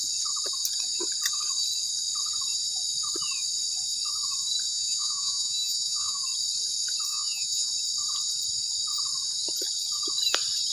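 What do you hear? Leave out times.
Steady high-pitched chorus of insects droning over the water.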